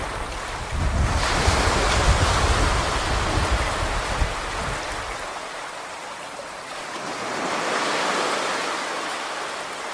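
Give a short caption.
Small sea waves breaking and washing up a flat sandy shore, several slow hissing surges that swell and fade.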